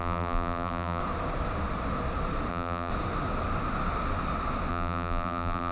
Sanchong District, New Taipei City - Luzhou Line (Taipei Metro)
from Minquan West Road Station to Sanmin Senior High School Station, Binaural recordings, Sony PCM D50 + Soundman OKM II